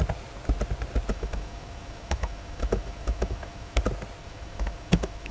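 Typing on a computer keyboard: a run of irregular key clicks as a line of numbers is entered.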